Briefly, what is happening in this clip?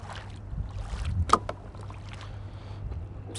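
Small wooden boat being pushed through shallow water: several short splashes and sloshes of water over a steady low rumble.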